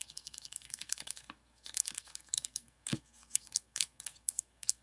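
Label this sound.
drill pen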